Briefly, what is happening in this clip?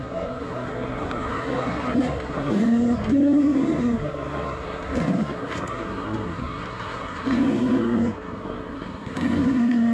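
Two-stroke dirt bike engine ridden off-road, the throttle repeatedly opened and closed so the pitch climbs and drops with each burst.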